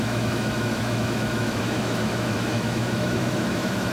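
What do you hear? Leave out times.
Steady road and engine noise heard from inside a car cruising through a highway tunnel: a constant hum with a few steady tones under the tyre rush.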